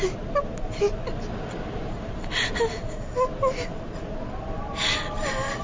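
A girl's crying voice: short whimpers and sobbing gasps, with breathy sobs about two and a half seconds in and again near the end.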